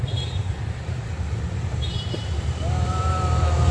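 Steady low rumble of street traffic, with a couple of short high beeps and a steady tone held for about a second near the end.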